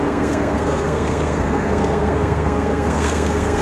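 Boat's outboard motor idling with a steady low hum. Near the end comes a brief splash as the landing net goes into the water.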